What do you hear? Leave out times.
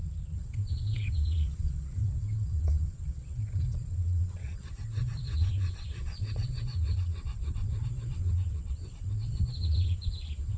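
Outdoor ambience of birds calling.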